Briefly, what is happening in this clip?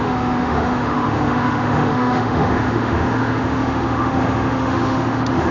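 A vehicle engine running steadily while driving, heard from on board as an even, deep drone.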